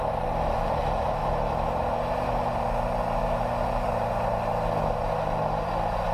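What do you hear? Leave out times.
Motor and propeller of a radio-controlled model aircraft heard from a camera on board, running steadily with small shifts in pitch as it flies.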